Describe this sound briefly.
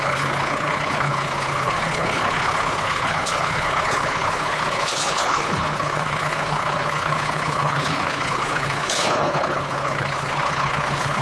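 Ford farm tractor's diesel engine running steadily at low revs while its front loader works.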